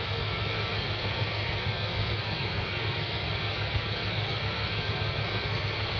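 Dark ambient noise drone: a dense, steady wall of static-like hiss over a low steady hum, with a faint high tone fading out about half a second in. It drops out abruptly at the very end.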